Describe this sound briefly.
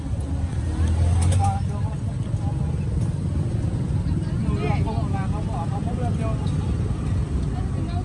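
Street market ambience: a steady low rumble, like passing traffic, under scattered chatter of people nearby.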